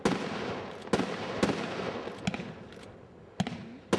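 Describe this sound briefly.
Fireworks display going off in rapid succession.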